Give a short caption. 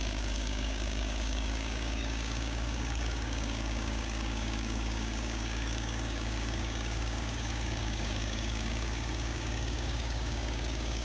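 Caterpillar D8 bulldozer's diesel engine running steadily under load as its blade pushes a pile of dirt.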